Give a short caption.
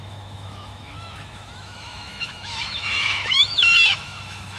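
Scattered short animal calls with pitch that bends up and down.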